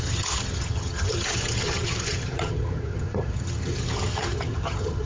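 Trading card packs and cards being handled: several short crinkles and taps, the loudest about half a second in.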